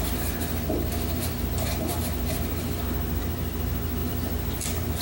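Fingers rubbing double-sided turner's tape down onto a wooden faceplate. Near the end come two short scrapes as a small blade works at the tape. A steady low hum runs underneath.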